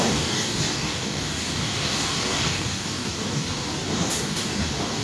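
Passenger train running along the track: steady running noise of the carriage, heard from inside the coach.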